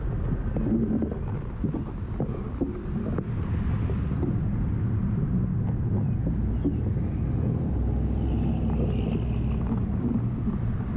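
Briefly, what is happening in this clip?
Steady low wind rumble on a bike-mounted camera's microphone while cycling, mixed with car traffic on a busy city street.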